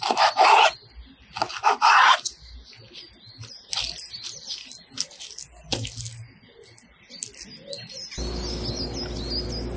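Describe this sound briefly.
Kitchen knife cutting a raw fish fillet on a wooden chopping board, the blade knocking the board a handful of times, while small birds chirp in the background and a steady low hum comes and goes.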